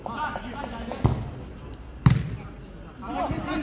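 A football being kicked: sharp thuds, a light one at the start and two loud ones about a second apart, with players shouting in the background.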